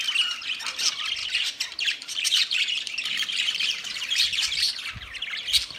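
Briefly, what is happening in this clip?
A large flock of budgerigars chattering continuously, many birds warbling, chirping and squawking at once.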